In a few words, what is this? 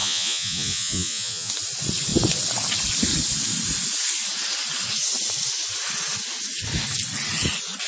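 water spray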